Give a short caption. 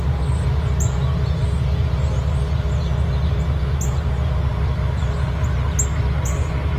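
Diesel-electric locomotives running with a steady low rumble as one engine moves slowly up to the others.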